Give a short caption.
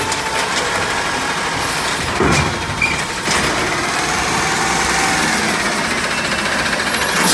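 Autocar automated side-loader garbage truck at work: its engine runs steadily with pitch rising and falling, under a dozen or so sharp bangs as the arm grabs carts and knocks them out into the hopper.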